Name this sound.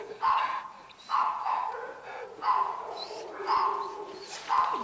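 dog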